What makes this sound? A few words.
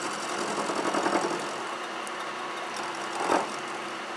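metal lathe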